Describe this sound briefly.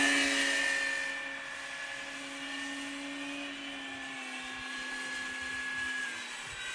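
Electric radio-controlled model Cessna's motor and propeller whining.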